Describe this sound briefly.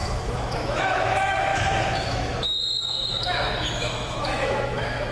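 Basketball game on a hardwood gym floor: a ball bouncing in repeated thuds, with players' voices calling out indistinctly, heard in a large gym hall.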